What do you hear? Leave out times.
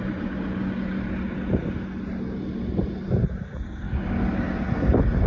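Volvo ECR88D excavator's diesel engine idling with a steady low hum, with wind buffeting the microphone and a few sharp knocks.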